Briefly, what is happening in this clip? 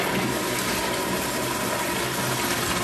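Toilet flushing.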